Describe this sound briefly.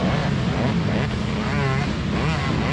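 Several off-road dirt bike engines running loud and continuously, their pitch rising and falling as the riders work the throttle.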